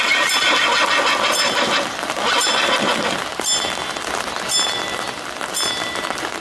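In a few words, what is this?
level crossing bell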